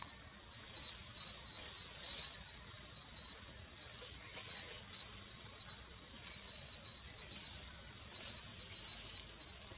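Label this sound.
insects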